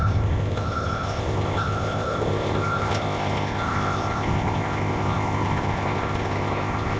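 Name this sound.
reversing alarm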